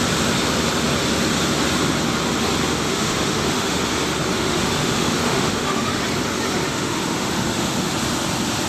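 Steady rush of churning water along the hull of a river passenger launch under way at speed, over the low drone of its engine.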